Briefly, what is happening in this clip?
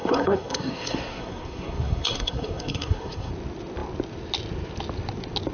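Handling noise of a fishing lure, landing net and pliers as a lure is worked free of the net's mesh: small clicks and rattles.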